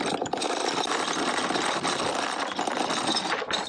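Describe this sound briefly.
Old galvanized anchor chain rattling and clinking continuously as it is pulled off the deck and piles up in a plastic crate.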